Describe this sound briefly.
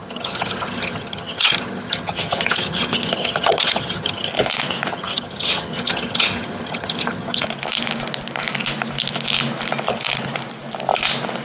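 Silicone spatula mashing and smearing butter against the sides of a glass mixing bowl, creaming it soft: a run of sharp clicks and scrapes of the spatula on the glass.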